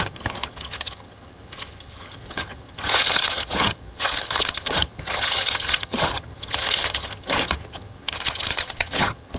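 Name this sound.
slime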